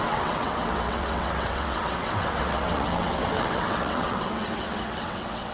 Donghe Township, Taitung County - Cicadas and Traffic Sound
Traffic Sound, Cicadas sound
Zoom H2n MS +XY